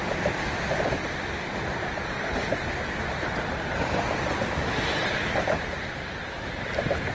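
Wind rushing over the microphone from a moving car, with steady road noise underneath.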